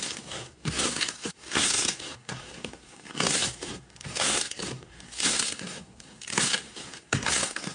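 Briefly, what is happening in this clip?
Hands stretching, tearing and kneading thick fluffy slime.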